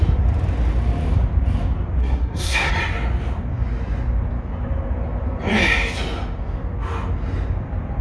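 A man breathing out hard three times, about three seconds apart, as he presses a barbell on a bench, one forceful exhale per rep. A steady low hum runs underneath.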